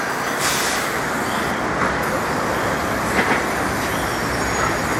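Steady road traffic noise, with a brief high hiss about a second in and a fainter one later on.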